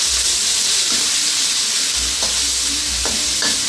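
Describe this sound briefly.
Sliced pork sizzling in hot oil in a steel wok, the sizzle easing gradually as it cooks. A metal spatula stirs it, scraping and now and then clinking sharply against the pan.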